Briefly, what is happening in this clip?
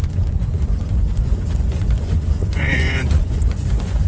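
Vehicle cabin noise while driving slowly on a rough dirt track: a steady low rumble of engine and tyres, with scattered small clicks and knocks from the bumps.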